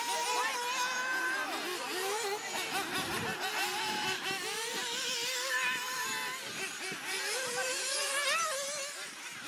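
Several nitro RC buggies' small two-stroke glow-fuel engines running at high revs, their pitch rising and falling over one another as the cars accelerate and lift off around the track.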